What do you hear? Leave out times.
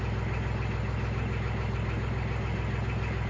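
Engine idling steadily at an even, unchanging speed.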